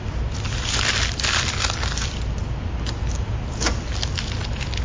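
A peeled sheet of vinyl application tape (transfer mask) crinkles and rustles as it is handled, loudest in the first two seconds. Scattered sharp ticks follow later.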